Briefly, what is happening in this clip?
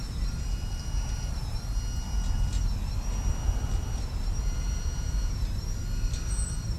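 Steady low rumble of a departing diesel freight train.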